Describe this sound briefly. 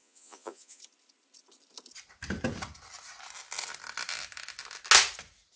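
Polystyrene foam enclosure of a radiosonde being pried and broken apart by hand: scattered creaks, scrapes and cracks of the foam.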